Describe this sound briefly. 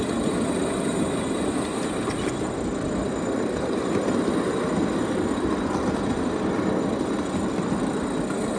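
Ride-on backyard miniature railway train rolling along steel track, its wheels running and clattering on the rails without a break.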